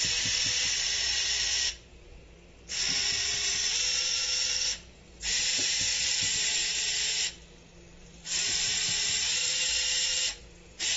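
Small geared drive motors of a hobby robot whirring under a test program: five runs of about two seconds each, split by short pauses, with a whine that steps in pitch within each run as the motors are driven back and forth.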